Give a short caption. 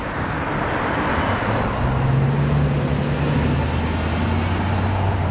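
Street traffic: cars passing one after another, each swelling and fading, over a low engine hum.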